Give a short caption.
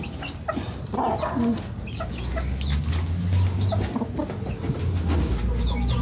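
Chickens, a rooster and silkie hens, clucking in short scattered calls as they peck at feed.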